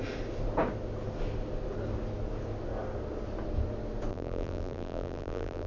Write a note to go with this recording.
train stop in Hamm after some chaos. it seems difficult to reach Berlin today, due to storms and flood damage. here, we are waiting for a train driver... (SONY PCM D50)